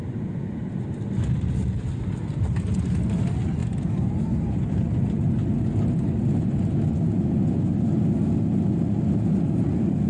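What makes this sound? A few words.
airliner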